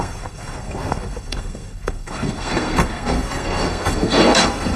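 Soft footsteps and rustling as a man climbs out of a nylon dome tent and walks across a room, with a few light knocks and a short swish of fabric about four and a half seconds in.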